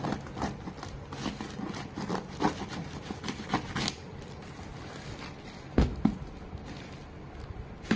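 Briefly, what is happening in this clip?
Plastic courier mailer bag being pulled open and handled: crinkling and rustling plastic with many small clicks and scrapes. A few sharper knocks stand out.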